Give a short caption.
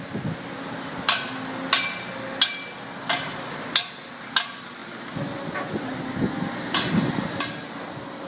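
Sharp, ringing metallic clanks, about a dozen at irregular intervals, as the demolition attachment on a Liebherr 920 wheeled excavator strikes and breaks the concrete and steel of a building front. The excavator's diesel engine hums steadily underneath.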